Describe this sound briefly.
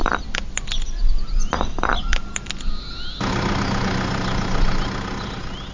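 Small clay toy bricks clattering with sharp clicks as they are tipped and pushed out of a miniature toy trailer, in two short bursts. Before them there is a quick row of four even beeps, and after them a steady hum.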